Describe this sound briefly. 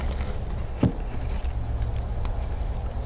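Reformed gym chalk being crushed by hand: a steady low crumbling with about four sharp cracks as pieces snap.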